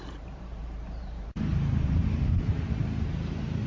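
Wind buffeting the microphone: an uneven low rumble that starts abruptly about one and a half seconds in, after a quieter stretch of low steady hum.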